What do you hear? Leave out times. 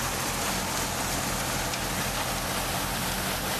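Ford 3600 tractor engine running steadily under load, driving a wheat thresher, with the thresher's spinning drum adding a continuous hissing whir over the engine's low, even beat.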